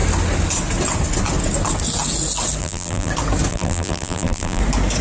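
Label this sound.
clicks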